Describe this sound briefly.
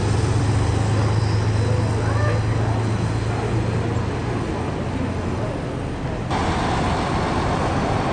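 Mercedes-Benz Citaro single-deck diesel bus pulling away: its engine note rises as it moves off.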